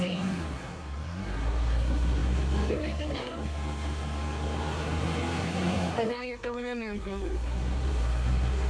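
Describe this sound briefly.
Ford Transit van's engine revving hard and held at high revs while its wheels spin in deep sand: the van is stuck and trying to drive out.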